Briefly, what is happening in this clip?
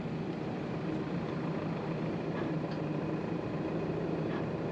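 Mercedes-Benz X250d ute's four-cylinder diesel engine running at idle as the ute reverses slowly, a steady hum that grows slightly louder as it draws closer.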